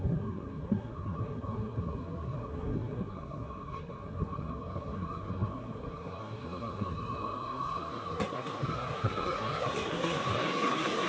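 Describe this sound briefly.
NS Sprinter Light Train electric multiple unit pulling away and accelerating past.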